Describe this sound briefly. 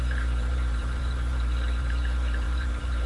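Steady low electrical hum with faint room noise and no speech.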